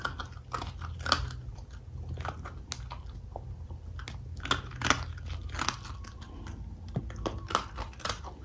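A Shiba Inu puppy chewing and crunching crumbs of a hard dog biscuit, in irregular sharp crunches.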